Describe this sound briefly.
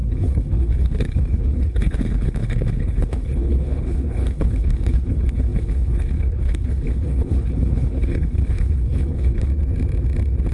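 Wind buffeting and road rumble picked up by a bike-mounted action camera's microphone while riding a road bike on tarmac: a loud, steady low rumble.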